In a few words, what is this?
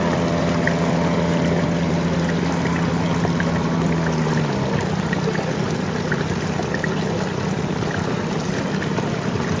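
model boat motor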